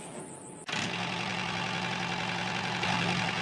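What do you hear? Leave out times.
Small electric motor of a homemade model tractor running with a steady hum.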